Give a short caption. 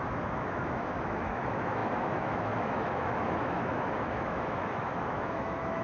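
Steady outdoor city background noise, an even distant hum.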